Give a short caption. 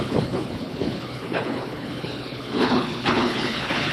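Wind buffeting the microphone over a steady low engine hum.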